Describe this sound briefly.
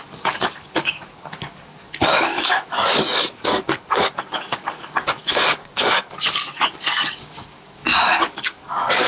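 Close-miked eating of thick noodles in a spicy sauce: loud, wet slurps as strands are sucked in, in several spells, with chewing and lip-smacking clicks between them.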